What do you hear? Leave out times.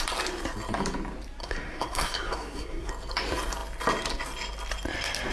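A crab's shell and legs being pulled apart by hand, giving a series of sharp cracks and clicks, with shell pieces knocking against a ceramic plate.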